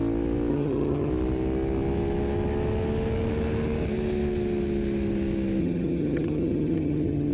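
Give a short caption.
Ducati Panigale V4's V4 engine pulling steadily under way.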